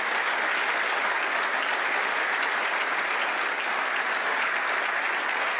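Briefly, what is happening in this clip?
Large audience applauding steadily.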